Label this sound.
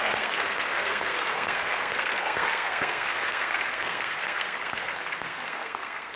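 audience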